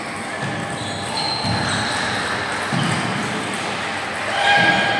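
Table tennis play echoing in a sports hall: dull knocks of the ball, footwork and chatter, with a short pitched squeal or shout near the end, the loudest moment.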